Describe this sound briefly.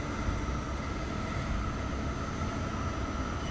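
Indian express train's ICF passenger coaches rolling slowly out of a station, a steady running noise with a few faint steady high tones over it.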